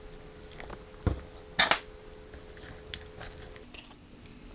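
Small sounds of a breakfast being handled at the table: a dull knock about a second in, a brief scrape just after, and a few light clicks, over a faint steady hum.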